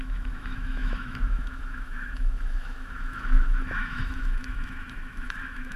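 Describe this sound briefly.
Steady rush of wind over the camera's microphone and edges scraping over groomed snow on a downhill run.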